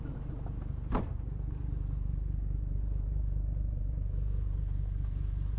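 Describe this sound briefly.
Pickup truck engine idling steadily, with a few sharp knocks.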